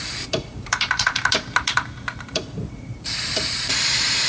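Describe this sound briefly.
A quick run of sharp, keyboard-like clicks.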